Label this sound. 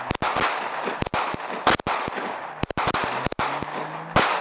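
handgun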